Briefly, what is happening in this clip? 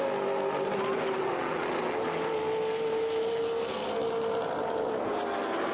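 V8 engines of Pro Late Model stock cars running laps on a short oval. The pitch rises on the straights and drops into the turns, in a slow repeating cycle.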